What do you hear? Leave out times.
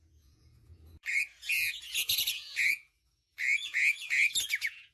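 Asian pied starling (jalak suren) singing loudly in bursts of harsh chattering phrases, with fast runs of repeated chirps, broken by a few short pauses.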